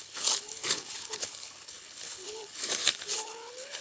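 Footsteps in sandals crunching through dry leaves and undergrowth, a few uneven steps, with short pitched calls between them, the longest one near the end.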